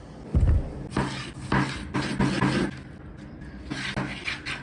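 Large kitchen knife slicing a tomato on a wooden cutting board: a series of cutting strokes, each ending in a sharp knock of the blade on the board, the loudest in the first two seconds.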